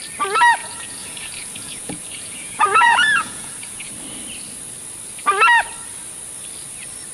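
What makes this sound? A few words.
bird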